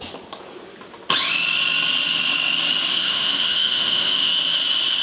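Small red electric food processor (mini chopper) whirring as it blends pesto. Its motor starts about a second in and rises quickly to a steady high whine. It runs evenly for about four seconds, then starts winding down right at the end.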